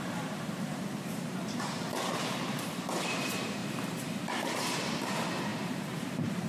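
Tennis ball being struck by rackets and bouncing on an indoor hard court during a rally: four sharp pops, the first the loudest, a second or so apart, each echoing in the large hall.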